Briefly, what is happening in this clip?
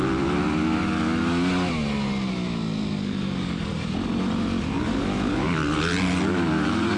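Honda CRF250R four-stroke single-cylinder dirt bike engine, heard close up from the riding bike. It revs up and falls off again and again as the rider accelerates, shifts and rolls off the throttle around the track.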